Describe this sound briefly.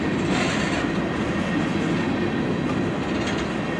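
Coal hopper cars of a freight train rolling past at steady speed: a continuous rumble of steel wheels on rail with occasional clacks and a faint steady high ring.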